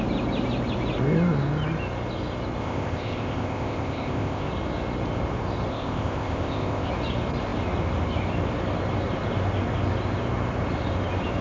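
Birds chirping at dawn in short trilled bursts that come and go, over a steady low rumble of outdoor background noise, with one brief low sliding sound about a second in.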